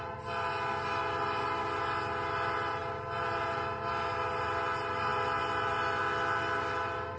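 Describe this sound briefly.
Locomotive multi-chime air horn on CSX 9553 blowing a series of long blasts with brief breaks.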